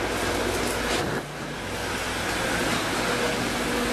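Steady drone of airport ramp machinery and aircraft, heard inside a jet bridge: a constant hum with several steady low tones under it. It dips briefly about one and a half seconds in, then carries on.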